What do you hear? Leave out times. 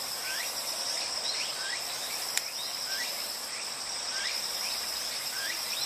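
Outdoor insect chorus: a steady high-pitched drone, with short falling chirps repeated over and over.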